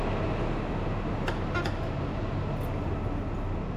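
Steady low rumble of a heavy diesel truck engine idling, with two light clicks about one and a half seconds in.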